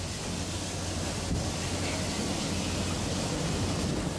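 Class C58 steam locomotive (C58 363) standing with steam hissing steadily over a low hum, with one short knock about a second in.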